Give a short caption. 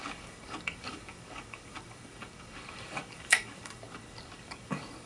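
A person chewing a mouthful of fried fast food close to the microphone.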